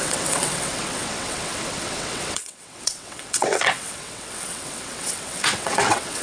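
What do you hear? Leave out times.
Scattered small clicks, taps and handling noises of fly-tying tools and materials being picked up and set down at the bench.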